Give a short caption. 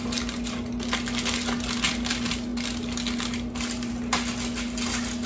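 Aluminium foil crinkling with many small crackles as it is folded around a baking tray.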